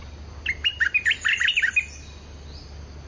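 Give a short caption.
Stripe-throated bulbuls calling.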